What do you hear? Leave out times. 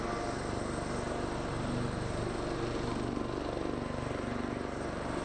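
Steady turbine noise from military helicopters preparing to start, an AH-64D Apache Longbow and an OH-1: a dense, even rumble with a thin high whine over it.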